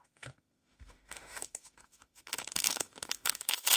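A foil trading-card booster pack wrapper crinkling and being torn open, the crackle growing denser and louder over the last second and a half. A few light clicks come first.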